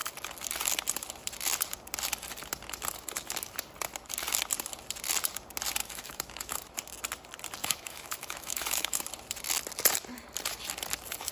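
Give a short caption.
Plastic wrapper of a Choco-Pie snack cake crinkling and tearing as fingers work it open, a dense, irregular run of small crackles.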